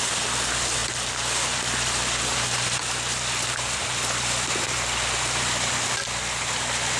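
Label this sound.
boat engine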